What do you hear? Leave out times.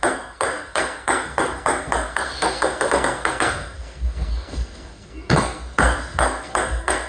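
Celluloid-plastic table tennis ball bouncing on a hard surface.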